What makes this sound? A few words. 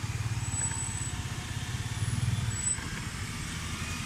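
motorcycle engine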